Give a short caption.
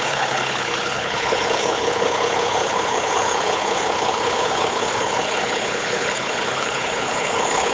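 Cummins ISX15 inline-six diesel engine starting and running at idle.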